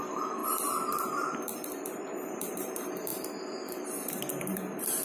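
Pen writing on paper: faint scratching with small irregular ticks as the letters are formed.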